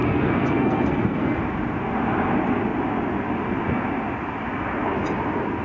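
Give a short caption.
Airbus A320-211 airliner's CFM56 engines at takeoff thrust as it lifts off and climbs past.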